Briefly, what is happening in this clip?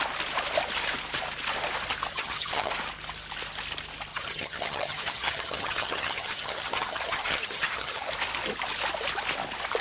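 Rustling and crackling of dry brush and twigs as several men push through undergrowth on foot, a dense run of small snaps with no pauses.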